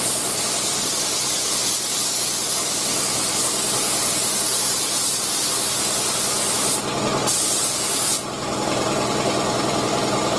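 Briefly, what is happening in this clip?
Binks Model 7 siphon-feed spray gun hissing steadily as it lays down a wet final coat of single-stage acrylic urethane at about 25 psi at the gun.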